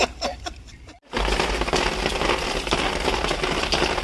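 Hands squishing marinated raw mutton in a steel plate, then after an abrupt cut a wood fire crackling steadily in a ground fire pit under an empty steel cooking pot.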